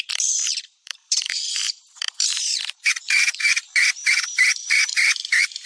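Swiftlet call recording (suara panggil walet), the lure sound used to draw swiftlets into nesting houses: high-pitched twittering chirps, dense and irregular at first, then from about halfway a fast, regular series of short chirps, about three a second.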